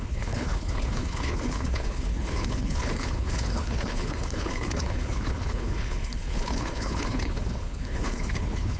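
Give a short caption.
Husqvarna Mountain Cross MC4 electric mountain bike ridden over leaf-covered dirt singletrack: tyres rolling and crunching through dry leaves, with frequent knocks and rattles from the bike over bumps, under a steady low rush of wind on the helmet-mounted camera's microphone.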